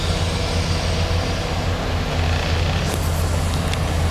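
Heavy diesel engines of mining equipment running steadily with a low drone as a hydraulic excavator digs coal beside a dump truck. A few short clicks sound about three seconds in.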